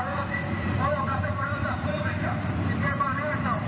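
An amplified voice calling out over a fire truck's loudspeaker, its words unclear, over a steady low rumble of vehicle engines.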